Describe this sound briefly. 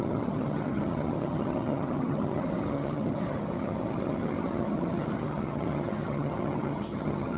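A coach's diesel engine running as the bus pulls slowly past close by.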